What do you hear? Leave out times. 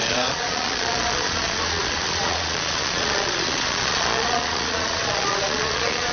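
Steady low rumble of idling bus engines.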